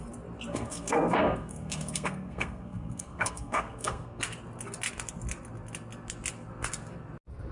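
Lumps of charcoal clinking and scraping in a charcoal forge as a long poker stirs and rakes the coals: a string of sharp clicks, with a louder scrape about a second in.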